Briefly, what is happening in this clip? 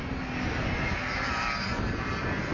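Several 125cc six-speed racing karts with two-stroke engines running at high revs on the track, their pitch rising and falling as they accelerate, shift and pass.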